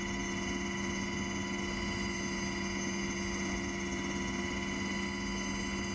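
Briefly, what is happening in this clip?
Aircraft turbine engine running at a steady pitch, heard from on board as the aircraft taxis: a constant whine with a low hum beneath it.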